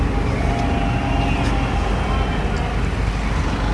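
Steady low background rumble, with faint distant voices.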